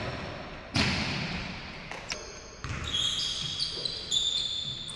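Basketball bouncing on a hardwood gym floor, two sharp echoing bounces in the first second, then sneakers squeaking on the hardwood several times in the second half.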